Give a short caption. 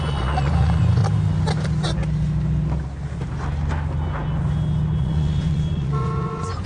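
Car engine and road noise heard from inside the cabin of a moving car, a steady low rumble.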